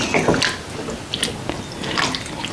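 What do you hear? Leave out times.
Silicone spatula stirring chopped vegetables, diced tomatoes and broth in a soup pot: faint, irregular wet squishing and scraping with light knocks.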